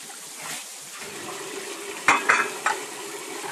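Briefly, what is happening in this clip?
Dishes being washed by hand: tap water running steadily into a basin.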